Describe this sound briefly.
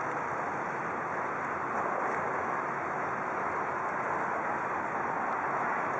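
Steady harbourside background noise: an even rush with no distinct events and no ship's horn.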